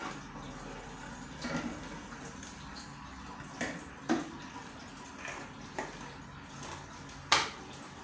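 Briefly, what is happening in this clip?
Toilet cleaner being squeezed from a plastic bottle around the inside of a toilet bowl rim, the liquid faintly squirting and splashing, with a few small clicks and knocks.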